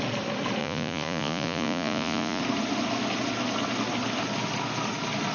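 Electric food processor running steadily, pureeing chopped tomatoes.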